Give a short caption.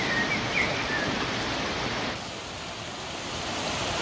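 Hands squeezing and kneading a moist bulgur and spice mixture in an enamel bowl, giving a steady, gritty squelching.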